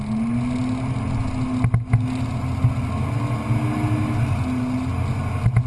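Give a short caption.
Off-road vehicle's engine running while driving on a sand track, its revs rising and falling several times.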